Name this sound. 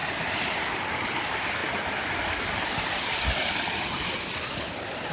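stream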